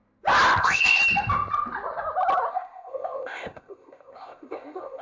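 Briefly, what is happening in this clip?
A faint click.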